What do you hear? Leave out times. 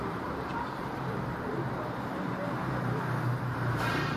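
Road traffic noise, with a motor vehicle passing close by.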